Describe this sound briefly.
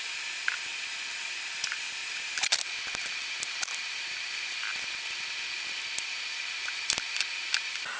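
A vegetable peeler scraping the skin off a potato, with only faint occasional clicks over a steady hiss.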